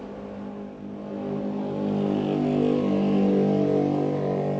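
A vehicle engine running, growing louder about two seconds in and then holding steady.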